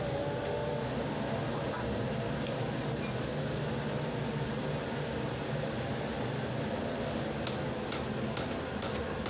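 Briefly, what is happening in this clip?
Noodles stirred with a wooden stick in a large pot of boiling water over a steady kitchen roar.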